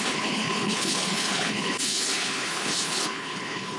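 Vacuum cleaner running while its nozzle is worked over a horse's coat: a steady whine under a rushing hiss that swells and fades every second or so.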